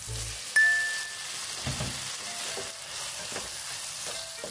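Salted squid sizzling in hot oil in a stone-coated frying pan with chilies and tomato, stirred and scraped with a spatula. About a second in there is a sharp clink that rings briefly.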